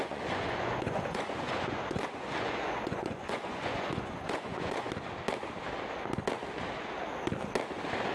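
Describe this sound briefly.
Total FX Trafalgar combined firework cake firing shot after shot.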